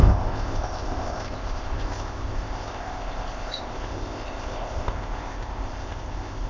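Heavy equipment engines running at a distance while a derailed hopper car is lifted: a low steady rumble, a little louder at the start, with a few faint metallic ticks.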